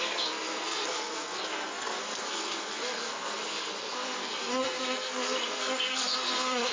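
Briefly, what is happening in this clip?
Many honey bees buzzing together in a continuous hum, with single bees' buzzes wavering in pitch as they come and go.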